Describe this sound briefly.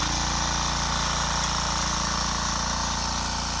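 Husqvarna 545D power tiller's engine running steadily under load as its rotating tines churn hard, compacted soil.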